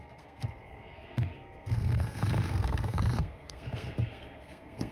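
Plastic parallel track gauge sliding along model railroad track rails: a click, then a scraping rub lasting about a second and a half, followed by a few light taps.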